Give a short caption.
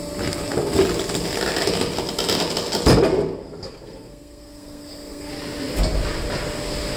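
Granite stones knocking and scraping on the steel table of a hydraulic stone splitter as they are shoved into place, with sharp knocks scattered throughout. Under them the machine hums steadily.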